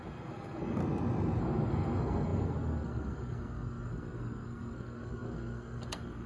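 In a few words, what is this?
air conditioner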